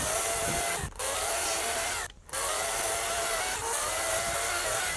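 EGO 56-volt 14-inch cordless chainsaw running at full speed, its chain cutting into a log: a steady electric whine with chain noise. It cuts out briefly about a second in and again for a moment a little after two seconds.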